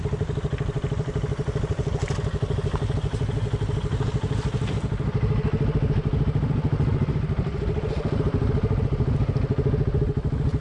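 Motorcycle engine running steadily with a rapid, even exhaust pulse. A few sharp clicks and knocks sound over it, about two seconds in and again a little later.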